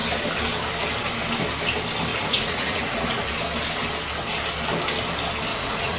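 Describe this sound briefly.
Tap water running steadily into a bathroom sink.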